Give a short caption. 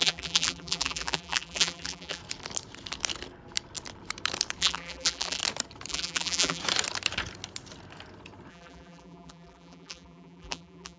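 Clear plastic wrapper being peeled and torn off a toy capsule ball by hand, crinkling and crackling.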